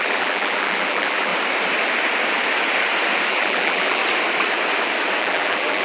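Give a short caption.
Flowing river water making a steady, even noise.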